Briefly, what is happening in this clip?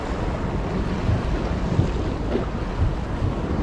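Sea waves washing and breaking against shoreline rocks, with wind buffeting the microphone.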